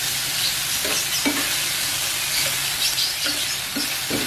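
Crispy shrimp in sweet-and-sour oyster sauce sizzling steadily in a frying pan as a spatula stirs it, with a few short scrapes of the spatula against the pan.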